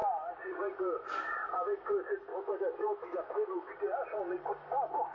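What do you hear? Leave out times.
Single-sideband voice traffic from distant stations on the 27 MHz CB band, heard through a Yaesu FT-450 transceiver's speaker: thin, narrow-band voices talking without a break.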